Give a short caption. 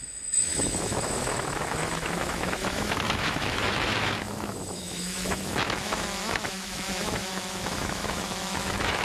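DJI F550 hexacopter's six motors and propellers spinning up and lifting off.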